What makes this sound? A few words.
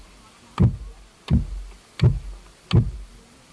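pole pounding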